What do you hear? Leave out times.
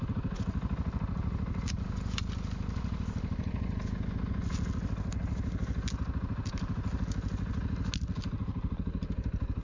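ATV engine running under load off-road.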